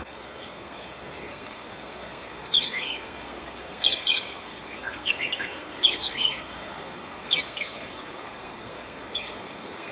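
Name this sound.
birds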